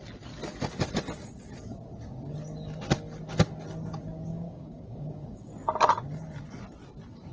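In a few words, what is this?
dog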